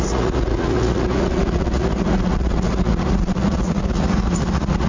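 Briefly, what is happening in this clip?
Inside a car at motorway speed: a steady engine drone with road and tyre rumble and wind noise, the car cruising at an even speed.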